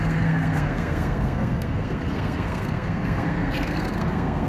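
A coin scraping the scratch-off coating off a paper lottery ticket, over a steady low rumble.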